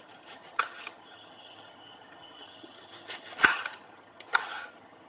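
Kitchen knife cutting a large eggplant on a wooden chopping board: three scattered knocks of the blade reaching the board, the loudest about two-thirds of the way through.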